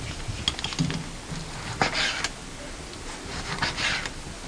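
Kitchen knife cutting raw chicken breast on a plastic cutting board: a few soft knocks of the blade on the board and brief scraping slicing strokes.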